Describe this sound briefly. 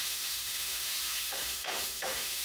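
Ground beef in tomato sauce sizzling in a frying pan as a wooden spoon stirs it.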